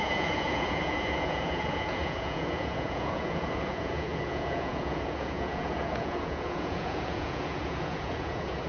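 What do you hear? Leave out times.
JR Kyushu electric express trains pulling into a station.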